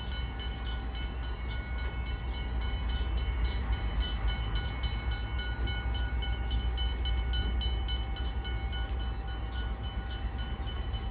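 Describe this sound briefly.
Diesel train rumbling steadily, with several high steady whining tones over it.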